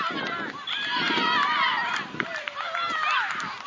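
Several high-pitched voices shouting and calling over one another, with no clear words, loudest from about a second in.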